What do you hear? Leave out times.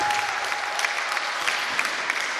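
Table tennis ball clicking off the paddles and the table in rallies.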